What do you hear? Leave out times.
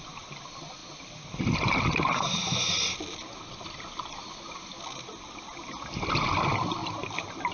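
Scuba diver breathing through a regulator underwater.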